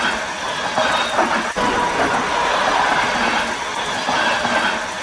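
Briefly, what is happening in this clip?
Passenger train passing, its wheels running on the rails with a steady squealing tone over the wheel noise.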